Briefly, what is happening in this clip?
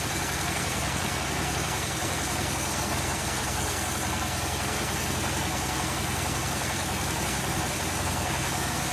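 Band sawmill running with its blade cutting lengthwise through a log.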